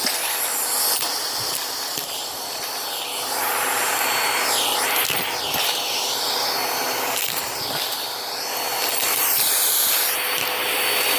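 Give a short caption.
Vacuum cleaner running steadily with a steady motor whine, its brush attachment being scrubbed back and forth over shag carpet, with scattered short clicks as it passes over loose coins.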